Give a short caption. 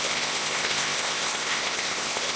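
Horse-drawn reaper cutting standing wheat. Its ground-wheel-driven sickle-bar knife and gearing chatter loudly and steadily throughout.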